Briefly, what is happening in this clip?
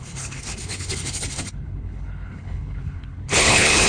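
Scraping and rubbing on a rusty brake caliper in two stretches.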